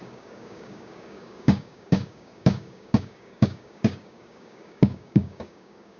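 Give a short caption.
Honeybees buzzing steadily around an open hive.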